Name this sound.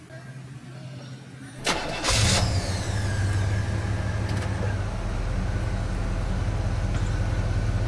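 car engine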